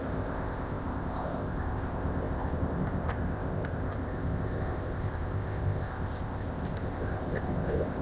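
Steady street traffic noise from a busy city intersection, a low rumble of passing cars, with faint voices of passers-by and a few light clicks.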